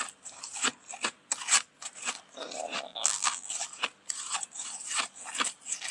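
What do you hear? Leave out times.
Crunching of thick, powdery freezer frost: quick runs of sharp crunches with short pauses between.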